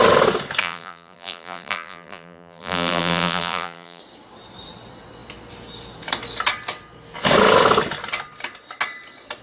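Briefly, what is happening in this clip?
Shindaiwa EB803 backpack blower's two-stroke engine being started after reassembly: several short, loud bursts with quiet gaps as it is pulled over.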